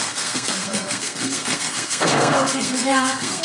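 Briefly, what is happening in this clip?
Metal spoon clinking and scraping against a glass bowl and stainless steel mixing bowls as dressing is spooned over shredded cabbage and carrot salad, many small clinks in a row.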